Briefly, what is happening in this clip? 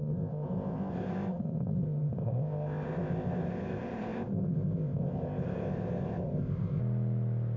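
2020 Subaru STI's turbocharged 2.5-litre flat-four through a Remark axle-back exhaust, heard right at the tailpipes.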